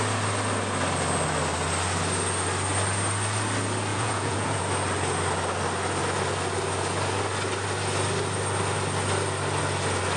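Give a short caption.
Peterson 5710C horizontal grinder running under load, its diesel engine droning steadily while logs feed into the grinding drum.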